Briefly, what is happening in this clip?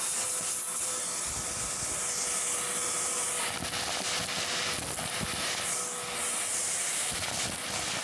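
Hoover upright vacuum cleaner running, its motor holding a steady whine under a loud rush of air that swells and fades as the hose and crevice tool work over the debris. Frequent crackling clicks as grit and bits of debris are pulled into the hose.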